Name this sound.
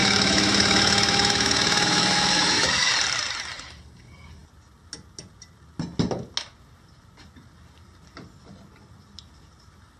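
bench grinder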